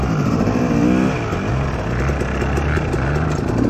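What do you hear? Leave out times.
Dirt bike engine revving hard and accelerating, its pitch climbing and dropping again and again as the throttle is worked and gears change.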